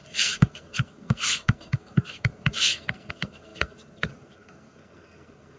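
A stylus tapping and scratching on a tablet screen during handwriting: a quick, irregular run of taps, about three a second, with three short scratchy swishes. It stops about four seconds in.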